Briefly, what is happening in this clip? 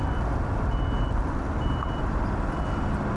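Fuel-injected 125 cc G-Moto Cross X PRO EFI moped engine running steadily under way, with a continuous road-riding rush.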